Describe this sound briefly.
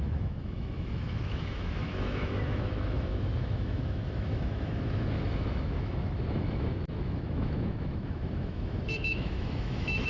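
Wind buffeting the microphone over engine and road noise from a Kymco KRV 180 scooter on the move.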